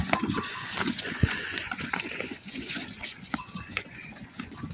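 Flock of sheep and goats foraging for acorns in dry leaf litter: scattered small clicks and rustles from hooves and muzzles, over a faint steady high hiss.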